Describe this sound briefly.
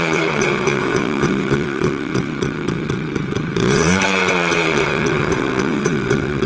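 TVS Suzuki Max 100 R's two-stroke single-cylinder engine idling steadily.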